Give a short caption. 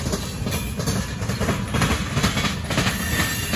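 Freight train of tank cars rolling past at close range, its steel wheels clacking in a steady rhythm over the rail joints and the diamond crossing, with a continuous rumble underneath.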